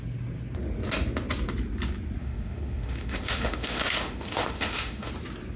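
A sheet of paper crinkling and rustling in a baby's hands: a run of sharp crackles starting about half a second in, densest and loudest near the end.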